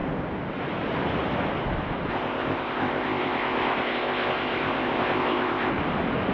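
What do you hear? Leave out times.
Whitewater river rapids rushing steadily, with wind buffeting the microphone.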